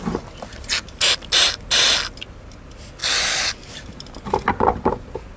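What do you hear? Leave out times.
Aerosol cleaner sprayed in repeated short hissing bursts.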